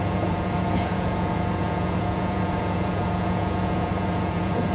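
Steady hum and whir of a small motor or fan running, with a few fixed tones and no breaks or strokes.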